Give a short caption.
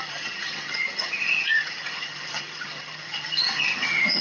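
Wild birds chirping and twittering.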